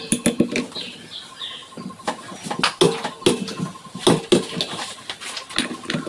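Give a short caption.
Sharp, irregular metallic clicks and clinks of a hand tool and steel parts as the clutch pressure plate and its bolts are fitted on a motorcycle engine's clutch, with faint animal calls in the background.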